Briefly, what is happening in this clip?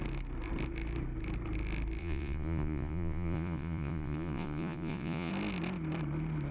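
Sport ATV engine running under changing throttle while riding over sand, its pitch rising and falling, with heavy low wind rumble.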